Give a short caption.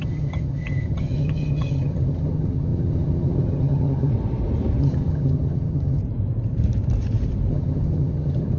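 Car cabin noise while driving.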